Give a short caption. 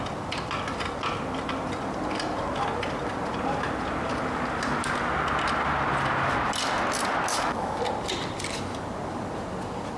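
Light clicks and rattles of the ABS wheel-speed sensor cable and its mounting brackets being handled and fastened along the front strut.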